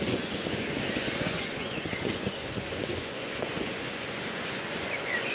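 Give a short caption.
Bicycle riding noise: steady wind on the microphone and tyre rumble, with scattered small clicks and rattles.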